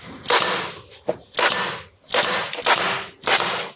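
Pneumatic staple gun firing staples through aluminium flywire into a wooden board. There are about five sharp shots, roughly half a second to a second apart.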